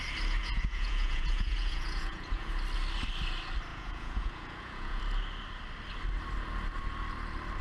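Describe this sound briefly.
Racing go-kart running at speed, heard from on board: a steady mechanical drone with a noisy rush over it and a faint tone that slowly shifts up and down.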